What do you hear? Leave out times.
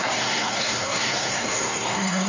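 A steady, high-pitched drone of insects, with three sharp clicks.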